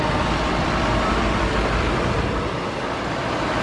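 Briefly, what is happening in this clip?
Jet airliner engines at landing. An Airbus A320 rolls out on the runway.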